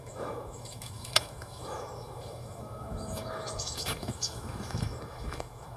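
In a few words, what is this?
outdoor ambience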